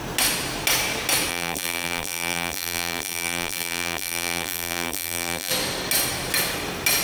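Steady metal-on-metal hammer taps, about two a second, each with a short high ring, as steel is struck to drive the bearing off a transmission input shaft.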